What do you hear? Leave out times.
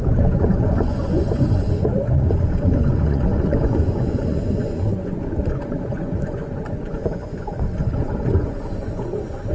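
Underwater ambience: a steady low rumble of moving water against the camera.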